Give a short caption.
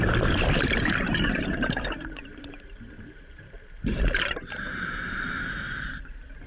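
Scuba diver breathing through a regulator underwater.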